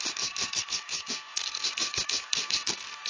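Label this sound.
paint scraper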